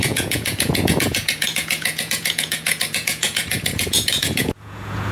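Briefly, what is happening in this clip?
Metal fork beating eggs in a ceramic plate.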